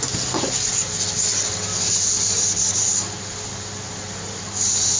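Scratchy rubbing noise close to the microphone: a few clicks, then two spells of rubbing about a second long each, over a faint steady low hum.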